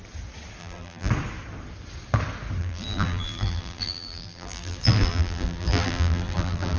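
A football being kicked and bouncing on a hard floor: about six sharp thuds at uneven intervals. Several short high squeaks come in the middle stretch.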